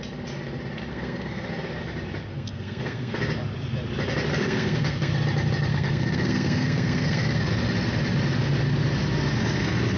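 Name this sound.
engine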